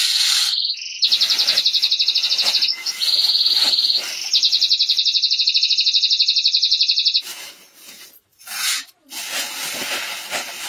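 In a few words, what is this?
animal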